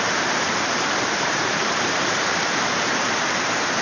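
Muddy overflow water from a spilling reservoir rushing and churning over rocks in its spillway channel: a steady, even rush of water.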